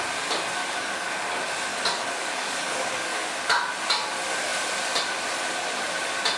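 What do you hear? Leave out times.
Chicken sizzling in a steel wok over a gas burner while a metal ladle stirs it, clinking and scraping against the wok.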